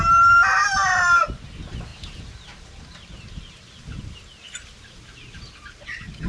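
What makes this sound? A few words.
rooster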